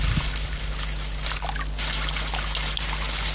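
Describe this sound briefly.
Water pouring in a steady trickle from a plastic bottle into a thin plastic bag.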